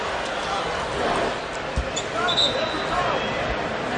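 Arena crowd murmur with faint voices on the court, a few light knocks and a short high squeak about two and a half seconds in.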